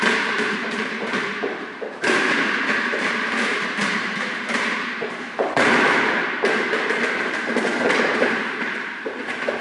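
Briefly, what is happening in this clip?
A rubber ball bouncing and thudding on the floor while a person runs across, the knocks echoing in a large hall.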